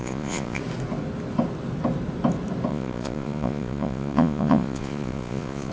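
Light clicks and metallic knocks from the chuck of an Optimum B33 Pro Vario pillar drill as it is turned by hand and a twist drill bit is fitted into it. They come roughly two a second through the middle of the stretch, over a steady room hum.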